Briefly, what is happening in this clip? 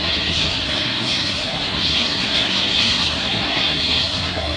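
Intermodal freight cars of a Florida East Coast Railway train rolling steadily past a grade crossing, a continuous loud rumble and rattle of wheels on rail.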